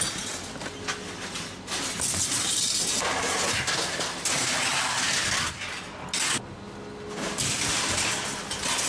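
Scrap metal and junk being thrown by hand off a pickup truck bed onto a scrap pile: loud, continuous clattering and crashing of metal, with a brief lull about six and a half seconds in.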